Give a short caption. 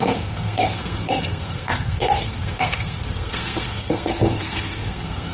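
Metal spatula knocking and scraping against a steel kadai in a run of sharp taps, as sliced mushrooms are tipped into a thick masala and stirred in. Under the taps the masala sizzles faintly, fried until its oil has started to separate.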